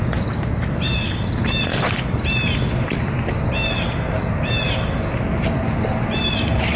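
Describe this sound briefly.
Late-summer insects calling: a steady high-pitched drone.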